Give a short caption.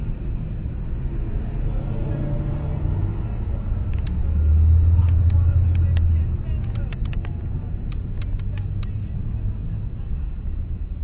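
City street traffic.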